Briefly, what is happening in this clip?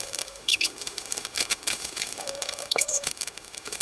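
Cut cardboard pieces being handled and pressed together: scattered light clicks, scrapes and crinkles.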